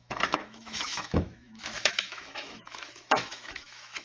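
Handling noise: a string of irregular knocks and rustles, with a low steady hum underneath.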